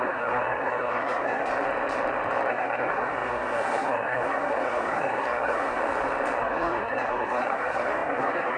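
Shortwave receiver's speaker hissing with steady static while tuned to CB channel 38 (27.385 MHz) in lower sideband. No station comes through in the noise; the distant skip signal has faded out.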